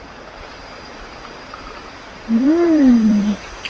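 An animal's single drawn-out call, rising then falling in pitch and lasting about a second, about two and a half seconds in.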